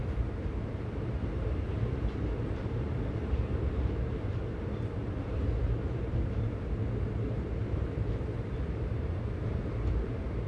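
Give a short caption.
Express passenger train running: a steady, loud low rumble from the coach rolling along the rails.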